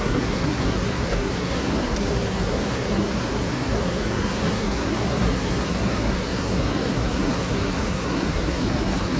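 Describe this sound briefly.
Mountain stream water rushing over rocks: a loud, steady, unbroken rush.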